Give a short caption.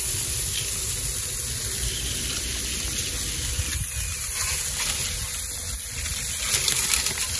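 Chicken, bacon-wrapped chiles and peppers sizzling on a grill: a steady hiss.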